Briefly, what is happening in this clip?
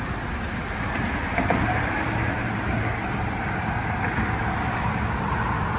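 Steady road traffic noise.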